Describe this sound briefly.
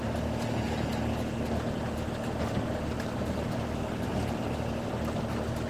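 Ford Dexter tractor's three-cylinder diesel engine running steadily under load, towing a Massey Ferguson 15 small square baler that is picking up hay. The baler's mechanism adds faint clicks over the engine.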